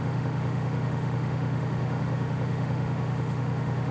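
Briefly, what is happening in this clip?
A vehicle engine running steadily at constant speed: a loud, even low hum that does not change in pitch or loudness.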